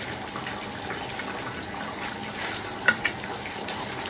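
Tomato sauce simmering in a pan, a steady bubbling hiss that is very loud to the cook, with one sharp click about three seconds in.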